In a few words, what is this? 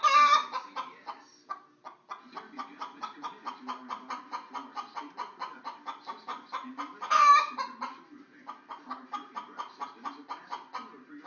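chicken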